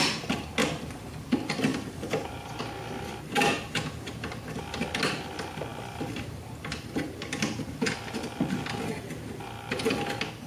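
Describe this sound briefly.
Irregular small metal clicks and taps as a pin, sear and trigger are worked into the fire control group of a GHK AK gas-blowback airsoft rifle. The parts are not seating.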